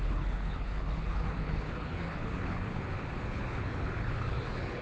Nanjing E. Rd., Zhongshan Dist. - on the Road
Walking on the road, Various shops voices, （Nanjing E. Rd., Zhongshan Dist.）from Songjiang Rd.to Jianguo N. Rd., Traffic Sound, Binaural recordings, Zoom H4n + Soundman OKM II